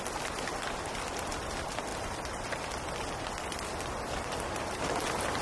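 Steady rain falling, with many single drops ticking close by on leaves and stone; it grows a little louder about four and a half seconds in.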